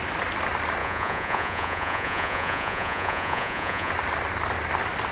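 Large audience applauding steadily, welcoming a speaker onto the stage.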